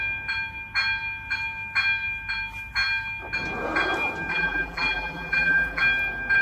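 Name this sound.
crossing bell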